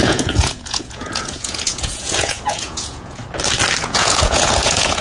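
Thin clear plastic kit bag crinkling as a plastic sprue is slid out of it, with a sharp click just after the start and louder, denser crinkling in the last two seconds.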